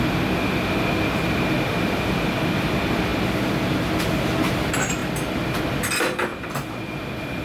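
Steady mechanical rumble of background machinery with a faint high whine. A few light clicks come past the middle, and the noise drops briefly before picking up again near the end.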